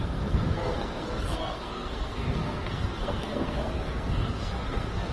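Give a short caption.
Wind buffeting the camera microphone as a steady low rumble, with faint voices in the background and a few brief high ticks.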